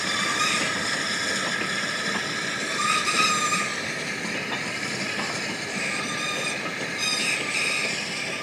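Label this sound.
steam train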